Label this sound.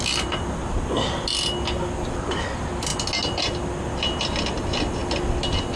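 ratchet wrench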